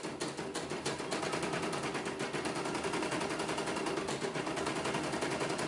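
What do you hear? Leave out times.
CNY portable embroidery machine stitching out a design, its needle clattering in a fast, even run of clicks over a steady hum. It runs without stopping, as a test stitch-out after repair of a machine that had gone totally dead.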